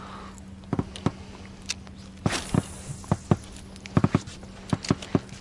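Irregular sharp clicks and knocks of fishing tackle being handled in an inflatable boat, near an open plastic lure box, with a brief scraping rustle about two seconds in. A faint steady low hum runs underneath.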